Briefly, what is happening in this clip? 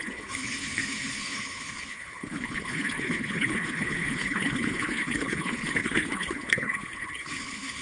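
Scuba regulator breathing heard underwater through a camera housing.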